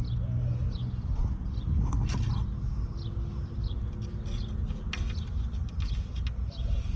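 Creaks and a few sharp clicks from plastic headlight and trim parts being pushed and handled by hand, with small birds chirping in the background.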